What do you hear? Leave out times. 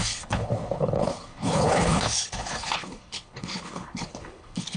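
Scissors cutting card strips in half: irregular short snips mixed with the rustle of the card being handled.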